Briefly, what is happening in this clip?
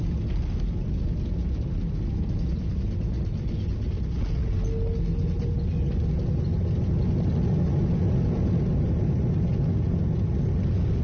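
Cabin noise of an Airbus A330-300 during landing: a steady, loud rumble of jet engines and airflow.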